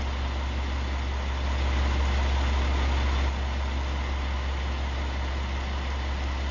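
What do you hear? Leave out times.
Diesel engine of a JNR KiHa 47 series railcar idling steadily at a standstill: a deep, even hum with a faint steady whine above it.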